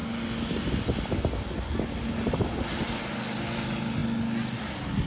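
Riding lawn mower engine running steadily at a constant pitch as the mower drives across the grass, cutting.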